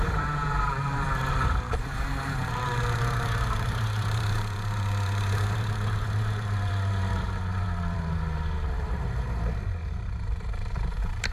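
Engine running under test, its revs easing down slowly and then falling away about nine and a half seconds in. A single sharp click near the end.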